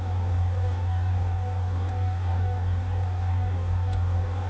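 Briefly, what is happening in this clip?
Steady low hum with fainter steady higher tones over it, and a few faint clicks.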